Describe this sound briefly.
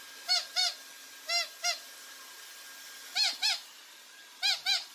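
Maltese puppies yapping.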